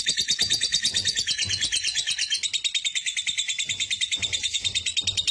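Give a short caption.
Lovebird chattering in one long, unbroken run of rapid, high-pitched chirps.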